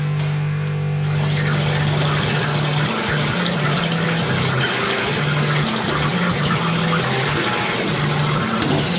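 Water running from a bathtub tap, steady and growing louder about a second in. Under it is a low hum that steps back and forth between two pitches.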